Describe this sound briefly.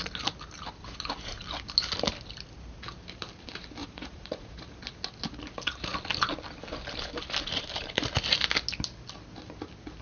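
Close-miked mouth sounds of eating cooked artichoke leaves: teeth scraping the soft flesh off the leaves and chewing, with many small wet clicks and crunchy crackles coming in irregular clusters.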